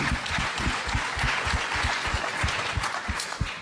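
Audience applauding, a dense patter of many hands clapping that fades out near the end.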